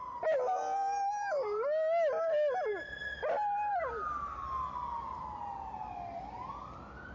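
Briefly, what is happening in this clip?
An Alaskan Malamute howling along with a wailing emergency-vehicle siren.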